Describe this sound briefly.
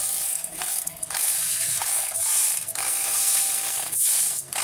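Cordless battery-powered pressure washer running: its pump hums and its spray hisses. The sound stops for a moment several times and picks up again.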